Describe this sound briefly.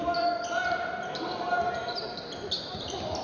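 Live game sound in a gymnasium: a crowd's voices and shouts fill the hall while a basketball is dribbled on the hardwood floor, with frequent short bounces.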